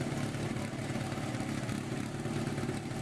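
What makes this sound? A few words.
fire pump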